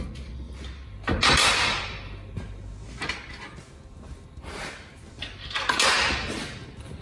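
A heavy bench vise knocked and slid across a metal bench top while being lined up for bolting, with two loud scraping clunks about one and a half seconds in and again near six seconds, and lighter handling noises between.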